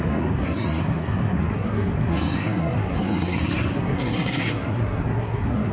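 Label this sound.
bird call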